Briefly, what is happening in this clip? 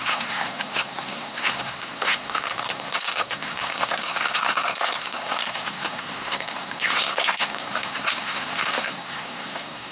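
Small hand tools and parts being handled and set down on a wooden workbench: irregular clicks, taps and light rattles of metal and plastic, with a few sharper knocks.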